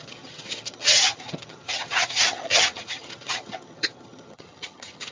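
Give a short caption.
Hands handling wire and small workshop materials.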